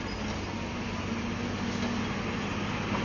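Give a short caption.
Shantui SD16L crawler bulldozer's diesel engine running as the dozer works. It turns louder.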